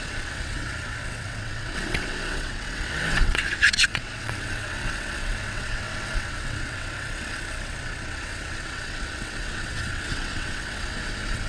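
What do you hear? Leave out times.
ATV (four-wheeler) engine running as the machine is ridden along a bumpy dirt trail. Scattered knocks and rattles come from the quad going over bumps.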